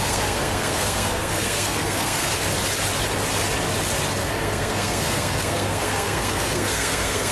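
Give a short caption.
Steady rush of pool water and wind noise on the microphone, with a low steady hum under it and light splashing from a child swimming strokes.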